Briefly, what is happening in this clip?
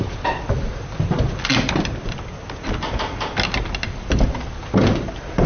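Footsteps on old wooden floorboards and stairs, boards knocking and thudding underfoot in an uneven rhythm.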